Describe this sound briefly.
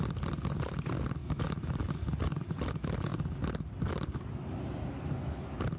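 Steady low rumble of a bicycle ride along a sidewalk beside road traffic.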